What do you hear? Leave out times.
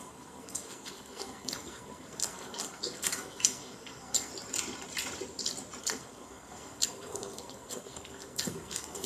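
Eating by hand: a man chews mouthfuls of rice mixed with sambar, and his fingers mix the rice on a banana leaf. The sound is a run of irregular wet clicks and smacks.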